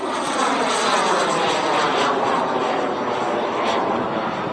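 Turbine engine of a radio-controlled F-2A model jet running at high power in a steep climb. It swells about half a second in as the jet passes overhead, and its tone sweeps as it goes by.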